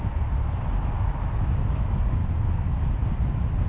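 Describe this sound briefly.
A car driving steadily along a city road: a continuous low rumble of road and tyre noise, with wind on the microphone.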